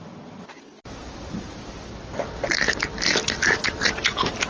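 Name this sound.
crunching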